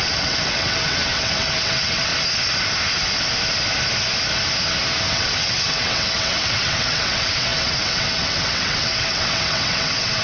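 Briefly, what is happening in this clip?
Doctor-heli air ambulance helicopter's turbine engines running on the helipad after landing: a steady high whine over a hiss, holding the same pitch throughout.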